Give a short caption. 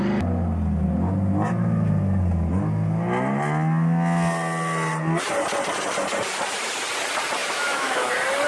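Car engine revving repeatedly.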